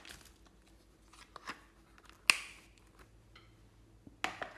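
Small plastic containers and hard bits tapping and clinking against a glass bowl, with one sharp knock about two seconds in and two more knocks a couple of seconds later.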